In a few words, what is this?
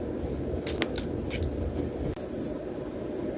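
craft stick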